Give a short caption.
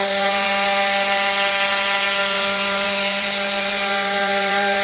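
500 W spindle of a DIY CNC router running with a steady whine while its bit engraves lettering into a wooden board.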